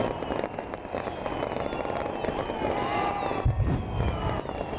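Fireworks going off in a rapid string of cracks and pops, with whistling tones from the rockets. A heavy boom comes about three and a half seconds in.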